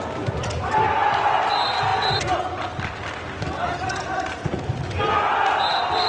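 A handball bouncing on an indoor court floor during play, with short squeaks of shoes on the floor and players' voices echoing in the hall.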